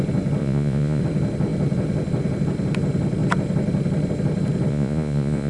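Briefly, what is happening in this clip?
Steady low mechanical hum.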